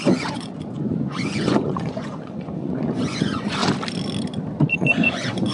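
Choppy seawater slapping and splashing against a fishing kayak's hull in irregular washes.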